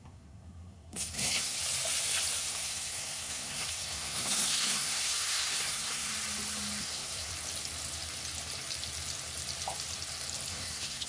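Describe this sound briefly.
Hot oil sizzling in a wok as small tangra fish fry.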